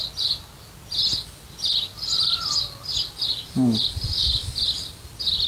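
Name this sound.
bird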